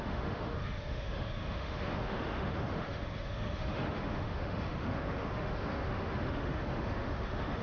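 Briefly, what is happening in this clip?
Electric motor of a Talaria XXX electric dirt bike whining under full throttle.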